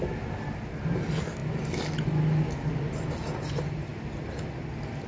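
Slurping and chewing of thick lomi egg noodles, several short wet slurps, with spoons and forks scraping against ceramic bowls, over a steady low hum.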